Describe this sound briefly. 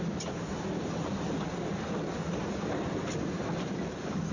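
Metre-gauge train wagon rolling along the track: a steady rumble with scattered clicks and knocks from the wheels on the rails.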